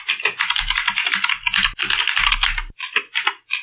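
Typing on a computer keyboard: a quick run of key clicks, broken by a couple of short pauses.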